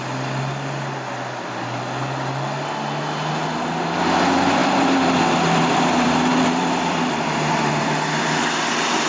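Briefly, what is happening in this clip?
Emergency vehicle siren winding up sharply.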